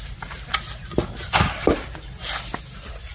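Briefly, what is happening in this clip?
Rocks knocking against one another: scattered, irregular clacks of stone on stone, a few of them sharp and loud, as stones are handled.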